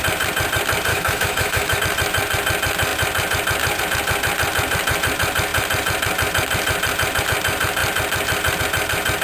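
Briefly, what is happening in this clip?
Lister LT1 single-cylinder, air-cooled diesel engine running at a steady slow speed, an even, regular firing beat, while belt-driving a small pump.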